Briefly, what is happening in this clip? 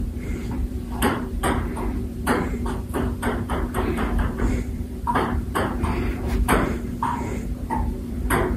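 Table tennis rally: a ping-pong ball clicking faintly back and forth off paddles and table in quick alternating runs, with short pauses between points. A steady low hum runs underneath.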